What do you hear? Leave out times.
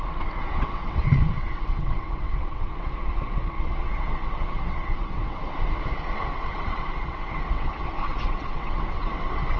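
Shallow sea water sloshing and lapping around a wading person, with wind buffeting the microphone in low rumbles and a steady hum underneath.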